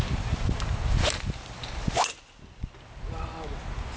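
Iron club striking a golf ball off a driving-range mat: a sharp crack about two seconds in, the loudest sound, just after a brief swish. A second sharp strike comes about a second earlier.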